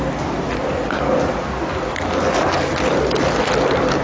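Outdoor street ambience: a steady low hum and rumble, with scattered short clicks and rustles of the camera being handled and moved close to the ground.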